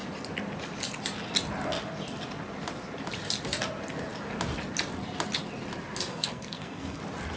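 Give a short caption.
A man chewing mouthfuls of rice mixed with mashed potato and bean bhorta, close to the microphone, with many short, irregular wet smacks and clicks. His fingers mix rice on a steel plate between mouthfuls.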